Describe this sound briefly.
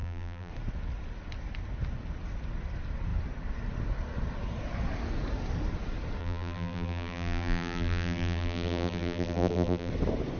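Road traffic on a city avenue heard from a moving bicycle, over a steady low rumble.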